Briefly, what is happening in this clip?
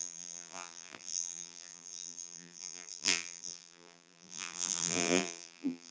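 Two small Jack Russell terriers play-fighting: short growls, breathy grunts and scuffling come and go.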